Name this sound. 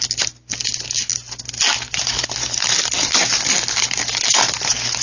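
card pack wrapper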